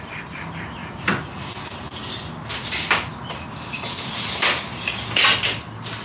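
Broom sweeping a concrete floor: scratchy swishes of the bristles, busiest in the second half, with several sharp knocks among them.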